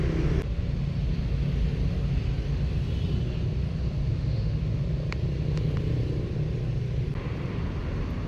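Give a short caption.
Steady street traffic noise, mostly a low rumble.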